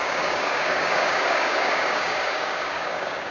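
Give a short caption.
Meinl 22-inch sea drum tilted slowly, the beads inside rolling across the head in a continuous surf-like wash that swells and ebbs.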